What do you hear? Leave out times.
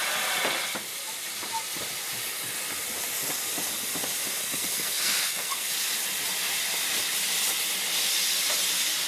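Steam locomotive letting off steam.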